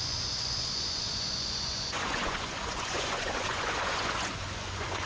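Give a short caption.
Creek water flowing over a shallow riffle, a steady rushing hiss, with some wind rumble on the microphone.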